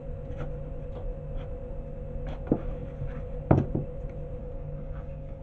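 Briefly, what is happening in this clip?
Light handling sounds of a plastic empanada press being filled and folded shut: soft rubs and a few short knocks.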